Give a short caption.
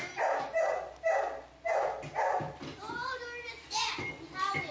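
Scattered clicks and clatter of hard plastic Hot Wheels Ultimate Garage parts being handled and fitted together, with people talking.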